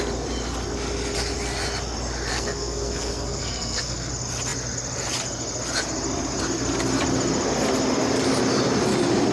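Insects chirring steadily outdoors, a high, even buzz. A low hum grows louder near the end.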